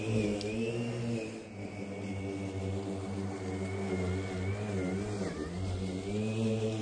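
Parkside PRMA 40-Li B3 cordless lawn mower's small electric motor running, a steady hum with a thin high whine; the pitch sags briefly about five and a half seconds in, then recovers.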